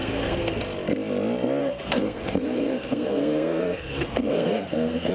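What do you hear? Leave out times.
KTM 150 XC two-stroke single-cylinder dirt bike engine, revving up and dropping back again and again as the throttle is worked through tight turns, with a few knocks from the bike over bumps.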